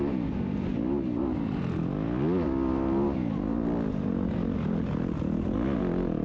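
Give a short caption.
Several motocross bikes racing together, their engine notes overlapping and rising and falling continuously as the riders open and close the throttle around the track.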